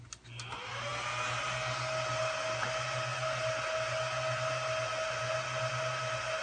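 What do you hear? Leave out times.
Cooling fans of a small Supermicro SuperServer spinning up to full speed just after power-on: a loud steady whirring with a high whine that holds.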